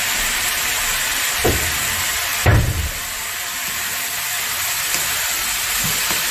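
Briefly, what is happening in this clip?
Sliced eggplant and vegetables sizzling steadily in a frying pan as they are stir-fried with a wooden spatula.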